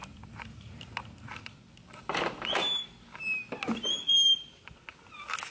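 Household movement noise: a low hum that stops about one and a half seconds in, then a few knocks and several short high squeaks between about two and a half and four and a half seconds in, with light clicks throughout.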